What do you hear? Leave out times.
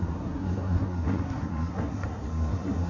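Hanshin Railway electric train running, heard from inside the car.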